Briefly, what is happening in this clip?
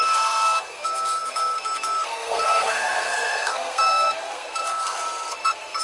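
Vinyl cutting plotter cutting a design: its motors whine in short stop-start tones as the blade carriage moves back and forth and the vinyl is fed in and out, with small clicks between moves.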